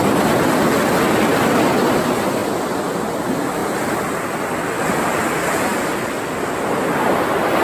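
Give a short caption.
Surf breaking on a sandy beach.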